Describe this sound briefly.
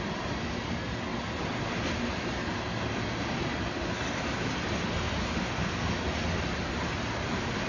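Freight train's tank cars and boxcars rolling past at speed: a steady, loud rumble of steel wheels on the rails.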